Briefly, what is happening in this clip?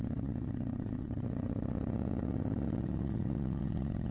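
Triumph Scrambler 1200 XC's 1200 cc parallel-twin engine under way.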